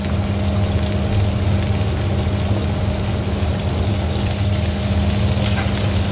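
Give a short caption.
Sliced red onions and olives sizzling in oil in a frying pan on a gas hob, over a steady low hum.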